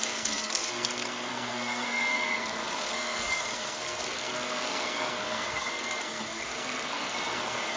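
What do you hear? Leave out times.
Shark Navigator upright vacuum running on carpet.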